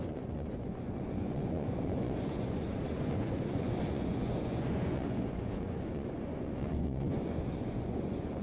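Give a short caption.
Airflow buffeting a GoPro action camera's microphone on a paraglider in flight.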